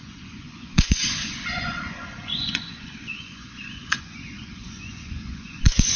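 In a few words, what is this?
rifle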